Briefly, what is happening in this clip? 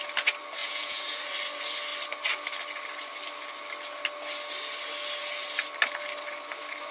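Plastic release film crinkling as it is peeled off a waterproofing membrane sheet, and the sheet rubbed and pressed down by gloved hands, in irregular short scraping and rustling bursts over a faint steady hum.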